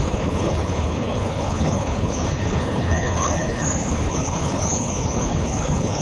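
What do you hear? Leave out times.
Street ambience: a steady low rumble of traffic.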